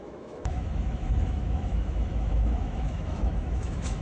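Low, steady rumble of a moving vehicle heard from a seat inside it, cutting in suddenly about half a second in.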